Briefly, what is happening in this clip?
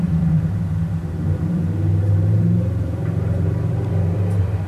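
Street traffic: a steady low engine rumble.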